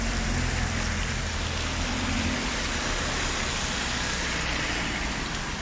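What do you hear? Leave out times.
Slow traffic on a wet street in the rain: a steady hiss of rain and tyres on wet asphalt over the low rumble of car engines.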